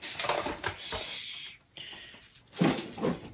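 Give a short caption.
Packaging of an HO scale model ore car being opened by hand: irregular clicks, taps and rustles of cardboard and plastic.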